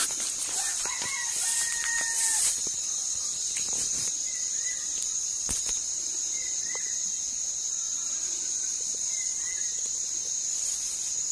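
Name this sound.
rooster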